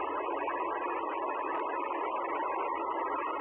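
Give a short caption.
Shortwave receiver static from a Sihuadon D-808 portable radio in single-sideband mode, a steady hiss with no clear signal while it is tuned across the 17-metre amateur band.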